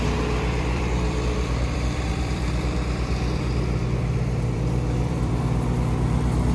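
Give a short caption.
Tractor engine running steadily under load, driving a PTO chaff cutter that chops green fodder and blows it up a chute.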